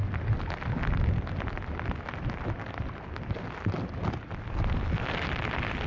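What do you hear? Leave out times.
Rain falling steadily, with many individual drops tapping, and a low rumble of wind underneath.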